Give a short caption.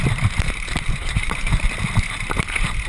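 Mountain bike rattling and clattering over a rocky stone trail, heard through a GoPro camera.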